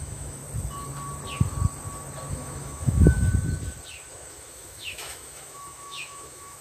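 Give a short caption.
Porch wind chimes ringing softly over a steady high insect drone.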